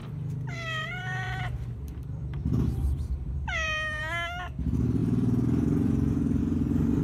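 Tabby-and-white cat meowing twice, two drawn-out calls that rise at their start, about a half and three and a half seconds in. A low steady drone sits beneath the calls and gets louder after the second meow.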